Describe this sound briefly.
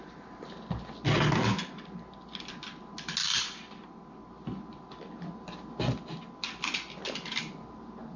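Unboxing handling noise: a small cardboard product box being opened and emptied, with cardboard flaps and inserts scraping and tapping, wrapping rustling and parts set down on a table. The sounds come in irregular bursts, with a few sharper knocks among them.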